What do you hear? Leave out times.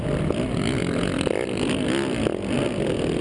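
Motocross dirt bike engine run hard during a race, its pitch climbing under throttle and dropping at each shift or lift of the throttle, over and over.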